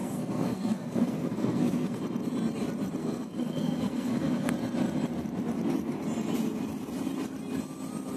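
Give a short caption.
Coach bus driving along, heard from inside the passenger cabin: a steady low engine drone mixed with road and tyre noise.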